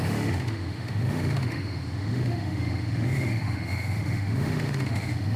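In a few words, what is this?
UTV engine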